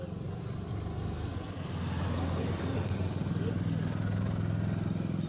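A motor vehicle's engine passing by, its low hum growing louder to a peak about three and a half to four and a half seconds in and then fading.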